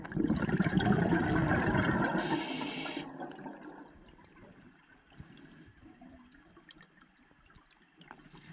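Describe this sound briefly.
Scuba diver's exhaled bubbles streaming from the regulator, heard underwater.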